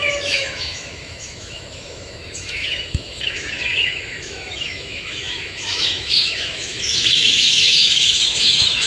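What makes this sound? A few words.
birds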